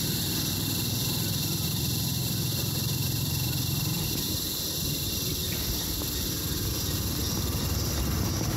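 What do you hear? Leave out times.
A chorus of cicadas keeps up a steady, high-pitched, pulsing buzz.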